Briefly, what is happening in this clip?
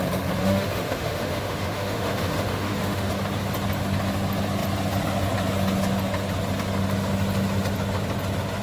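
Kubota rice combine harvesters' diesel engines and threshing machinery running steadily at close range, a constant low hum with a rattly machine noise over it.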